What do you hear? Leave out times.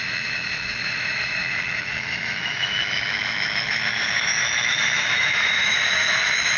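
Simulated diesel locomotive engine sound from the ESU sound decoder in an N-scale Kato F40PH model, played through its tiny speaker.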